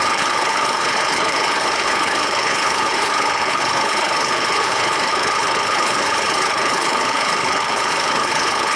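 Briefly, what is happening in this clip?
Film projector running: a steady mechanical whirr with a couple of fixed high whining tones, unchanging throughout.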